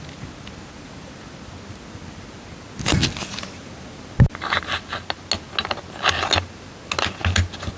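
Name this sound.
sandpaper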